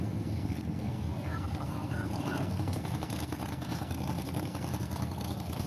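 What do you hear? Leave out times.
Drag car engine running close by, a steady loud low rumble, with people talking.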